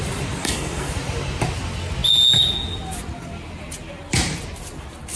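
Volleyball match play: a short high whistle blast, then two sharp, loud hits on the ball about a second apart.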